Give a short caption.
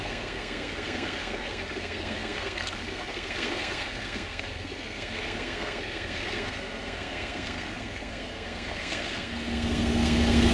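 Steady wash of swirling tidal current water.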